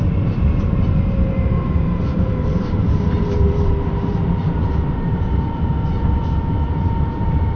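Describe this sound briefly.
Forchbahn electric train running on the line, heard from the driver's cab.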